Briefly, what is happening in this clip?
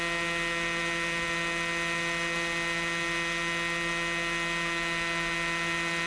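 Airstar Mongoose RC helicopter running, heard up close from a camera mounted on its own airframe: its motor, drive and main rotor make a loud, steady whine with many overtones, holding one pitch throughout.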